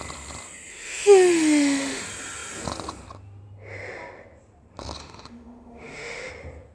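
A child's voice imitating sleepy snoring: a falling, voiced sigh about a second in, then slow, breathy snores about every two seconds, with a short click near the middle.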